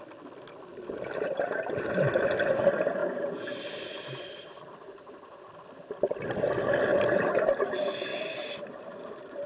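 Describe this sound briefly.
Scuba diver breathing through a regulator underwater: a short high hiss for each inhalation.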